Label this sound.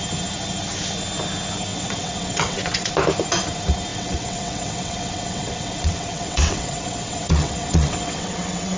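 knocking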